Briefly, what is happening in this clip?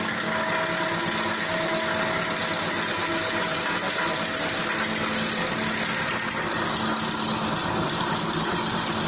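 Small electric-motor, belt-driven wood chipper running under load as a branch is fed in and chipped, a loud, steady dense noise over a machine hum.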